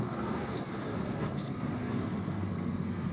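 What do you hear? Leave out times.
Interior of a 2011 MINI Cooper S (R56 LCI) under hard driving: its 1.6-litre turbocharged four-cylinder engine's revs climb in steps through the gears and fall back for corners, several times over. Hiss of tyres on the wet track runs underneath.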